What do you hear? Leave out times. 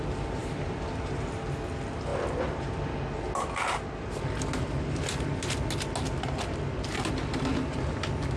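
Metal utensils and bowls clinking and knocking.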